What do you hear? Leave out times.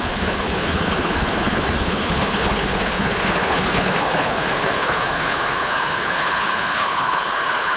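Steam-hauled express train passing, with a steady rush of rumble and wheel clatter from the coaches.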